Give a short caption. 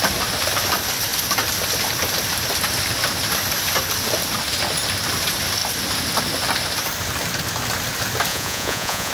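Heavy rain pouring down in a severe storm, a dense, steady hiss of rain striking the ground, roof and parked cars.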